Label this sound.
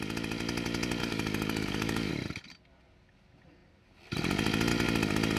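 brush cutter engine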